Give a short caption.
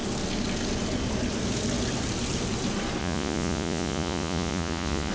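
Electric drum-type drain cleaning machine running steadily, its motor and spinning cable clattering inside a kitchen floor drain as it clears a grease-plugged drain line.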